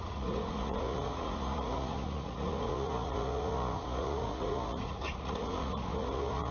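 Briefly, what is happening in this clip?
Polaris RZR side-by-side's engine heard from inside the cockpit, the revs rising and falling over and over as it is driven hard through bends.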